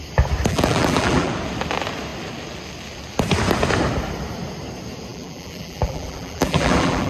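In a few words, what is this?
fireworks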